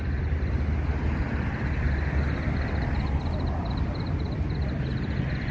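Night street ambience: a steady low rumble of car traffic, with a faint, rapid high-pitched ticking throughout.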